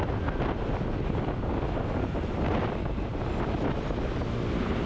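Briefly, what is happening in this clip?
Heavy wind buffeting on the microphone over the running engine of a moving road vehicle.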